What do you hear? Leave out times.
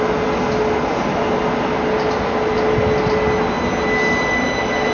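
London Overground Class 378 electric train moving through the station.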